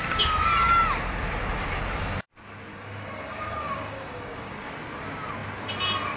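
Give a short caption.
Diesel cargo trucks passing close by on a road, their engines running.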